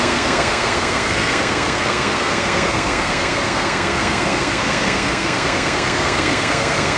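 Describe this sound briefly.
Steady, even outdoor city noise: a dense hiss of distant road traffic with faint steady hums and no distinct event, while a monorail train runs along its elevated guideway in the distance.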